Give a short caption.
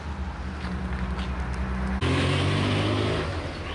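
Steady engine hum of the vehicle following the cyclists.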